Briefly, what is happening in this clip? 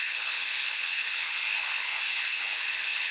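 Metal lathe drilling a round steel bar with a twist drill: a steady high hiss.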